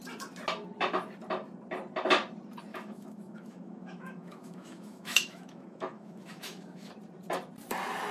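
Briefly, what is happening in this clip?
Handheld butane torch hissing steadily as it heats bent wooden slats.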